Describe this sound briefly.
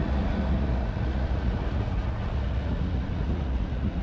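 Motorcycle engine cruising at a steady road speed of about 50 to 60 mph, with a constant rush of wind and road noise, heard from on the bike. The engine note holds nearly steady, with small shifts in pitch.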